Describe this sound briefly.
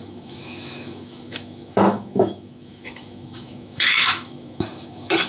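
Metal spoon knocking and scraping against a metal bowl while tossing bulgur salad.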